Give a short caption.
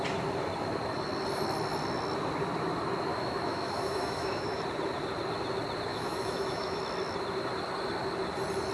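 Crickets chirping.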